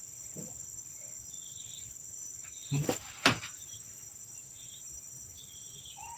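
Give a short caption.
Domestic cats meowing now and then.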